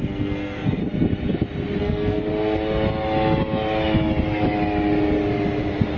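Boeing 777 jet engines on a landing pass, giving a steady whine that falls slowly in pitch over a deep rumble. Wind buffets the microphone.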